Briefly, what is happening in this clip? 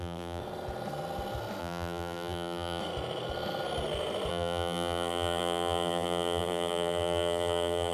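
KongHead 6x6 RC truck driving, its onboard sound system playing a simulated truck engine along with the running of the truck itself.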